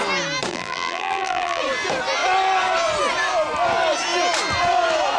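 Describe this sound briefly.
Crowd of spectators, many of them high-pitched voices, shouting and cheering at once throughout. A few sharp knocks of weapons striking come through the shouting.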